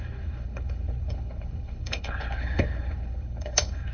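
Knife blade being worked into the seam at the top of an Iomega Mac Companion external hard drive case to pry it open: scattered small clicks and scrapes, with one sharper click near the end.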